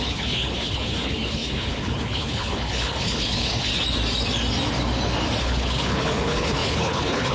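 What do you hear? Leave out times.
Outdoor ambience: birds chirping throughout over a steady low background rumble.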